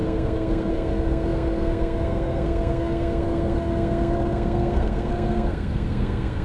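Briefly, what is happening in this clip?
Yamaha YZF-R1's crossplane inline-four through a Leo Vince exhaust, ridden on the road.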